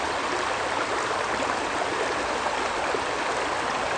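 Creek water flowing, a steady rushing noise.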